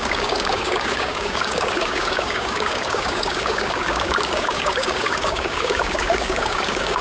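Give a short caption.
Small creek rushing over rocks in a little cascade: a steady, even rush of water with constant small splashes and bubbling.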